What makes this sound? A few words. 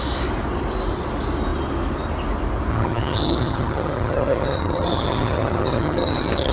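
birds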